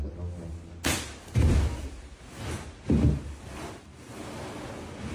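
A few dull thumps and knocks, the loudest about one and a half seconds in, with another near the middle, amid quiet shuffling; no whistle is blown.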